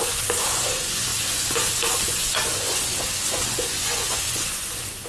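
Sliced red onion and garlic sizzling in olive oil in a nonstick frying pan, stirred with a wooden spatula that gives a scatter of light taps and scrapes against the pan. The sizzle eases a little near the end.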